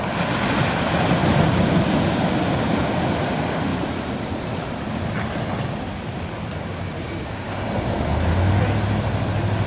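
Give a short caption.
Small waves breaking and washing onto the shore, the surf swelling and easing in turn.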